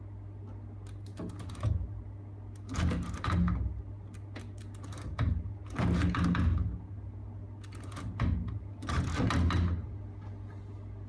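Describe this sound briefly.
Roller chain and sprockets of a magnet-crank rig rattling and clicking in about four bursts as the crank with its stacked neodymium magnets turns, over a steady low hum.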